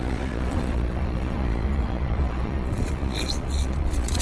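Steady low background rumble, with a cluster of short rustling scrapes and clicks near the end as a soil moisture meter's probe is pushed into potting soil.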